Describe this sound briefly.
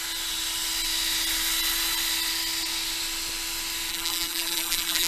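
Power drill running steadily, spinning a 3M restoration kit pad against a plastic motorcycle windscreen: an even motor whine under a high hiss of the pad on the plastic, swelling and easing a little as the pressure changes.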